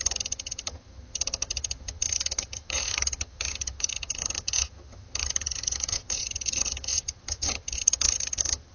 spinning volume knob on car radio